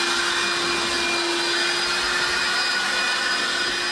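DEWALT 20V Max cordless hand vacuum running steadily as its nozzle is worked over a floor: a constant motor whine over a rush of sucked air.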